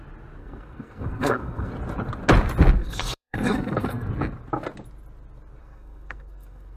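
A car sliding off a snowy road and ploughing into a snowbank, heard from inside the cabin: a loud rushing scrape builds from about a second in, with heavy thuds and rattling around two and a half seconds in as snow is thrown over the windshield. The noise dies away about five seconds in, leaving a low steady hum.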